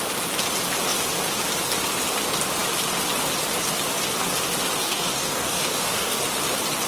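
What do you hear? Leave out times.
Steady rain falling, an even hiss of many drops without a break.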